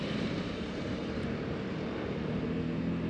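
Vespa GTS300 scooter's single-cylinder engine running steadily while riding along, under a steady rush of wind and road noise.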